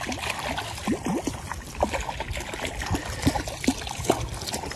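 Hooked brown trout splashing at the surface of a creek: a run of short splashes, plops and drips over the steady sound of flowing water.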